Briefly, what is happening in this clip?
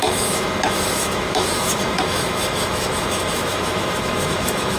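A spatula rubbing and scraping across an adhesive screen-protector film and its gasket on a resin printer's LCD screen, pressing it down. Soft, continuous scratching.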